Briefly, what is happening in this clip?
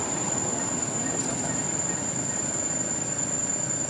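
Outdoor ambience: a steady high-pitched insect drone.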